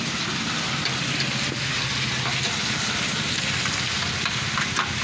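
Steady background hum and hiss, with a few light clicks as wire connectors are pushed onto a component's terminals inside an opened microwave oven.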